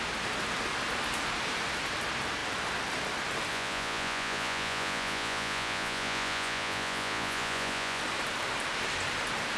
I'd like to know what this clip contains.
Soundscapes > Nature
Rain falling in an urban environment with faint traffic noise in the background.
urban, city, weather, wet, traffic, street, ambience, rain